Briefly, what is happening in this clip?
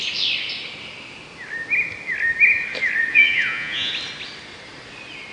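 Birds singing: phrases of quick chirping notes that step up and down in pitch, with short pauses between them.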